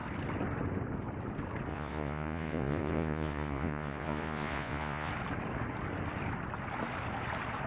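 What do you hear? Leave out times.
Wind buffeting the microphone, a steady rumble, over small waves lapping and trickling on a pebble shore.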